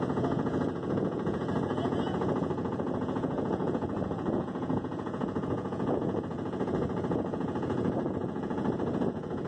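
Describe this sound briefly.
Motor of a small wooden boat running steadily under way, a continuous even drone with a fast, regular pulse.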